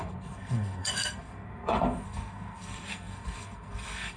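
Kitchen knife handled on a plastic cutting board: a light clink about a second in, then one sharp loud clack as the knife is set down, followed by faint rubbing as the board is wiped with a paper towel.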